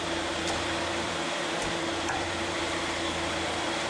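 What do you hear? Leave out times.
Steady mechanical drone, a fan or motor running with an even hiss and a constant hum.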